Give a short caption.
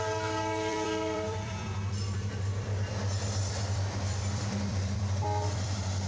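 Diesel freight locomotive's multi-note air horn sounding the grade-crossing signal.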